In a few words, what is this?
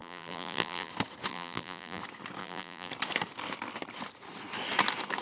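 plastic bags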